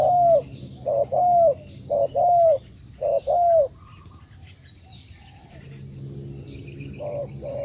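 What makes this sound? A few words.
dove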